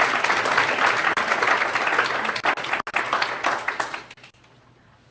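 Audience applauding, thinning to a few scattered claps and dying away about three and a half seconds in.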